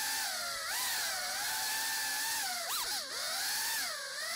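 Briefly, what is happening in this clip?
FPV quadcopter's brushless motors and propellers whining, picked up close by the drone's onboard camera. The pitch swings up and down over and over as the throttle changes, with several brief sharp dips and spikes.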